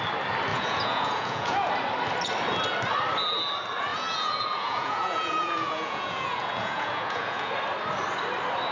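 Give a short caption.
Busy indoor volleyball tournament hall: many voices and shouts echoing in a large room, with sharp ball contacts and several short, high referee whistles from the courts.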